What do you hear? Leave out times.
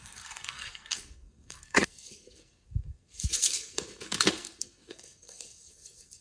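Hands handling small plastic containers: prying and twisting plastic lids off and squeezing soft plastic bottles. It comes as irregular crinkling and scraping, with a few sharp clicks.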